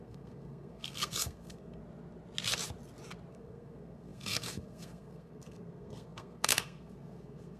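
Kitchen knife slicing through a crisp red apple on a plastic cutting board: a handful of short crunchy cuts a second or two apart, the one near the end the loudest.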